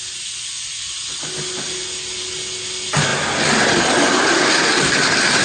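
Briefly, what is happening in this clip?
Two Tamiya Mini 4WD cars racing on a plastic track: small electric motors whirring at high speed, with wheels and rollers clattering along the track walls.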